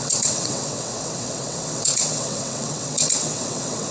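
Computer mouse button clicked in quick double-clicks: three pairs of sharp clicks about a second or more apart, with another pair starting at the end.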